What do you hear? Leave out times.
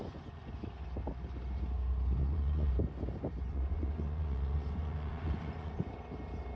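Tanks moving: engines running with a heavy low rumble and scattered knocks from the tracks.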